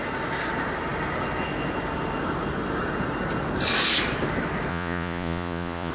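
Steady outdoor rail-yard background noise, with a short, sharp hiss of air about three and a half seconds in and a knock near the end.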